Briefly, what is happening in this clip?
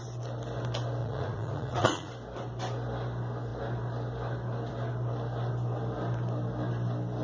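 A steady low hum runs throughout.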